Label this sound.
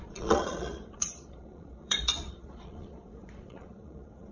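olive pitter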